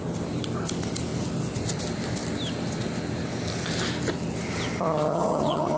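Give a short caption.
Hens clucking.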